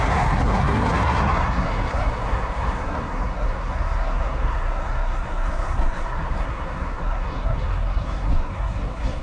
Soundscapes > Urban
Warsaw-East International Railway Station - North side - Main city bus terminal.
Tascam DR680 Mk2 and two Audio-Technica U851
Traffic, Transport, Bus, Street